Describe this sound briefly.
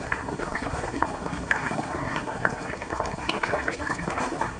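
Two pots at a rolling boil: corn cobs in water and a pot of palm sugar syrup, bubbling steadily with many small irregular pops.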